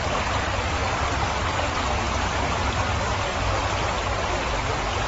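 A creek flowing, a steady even rush of water that does not change.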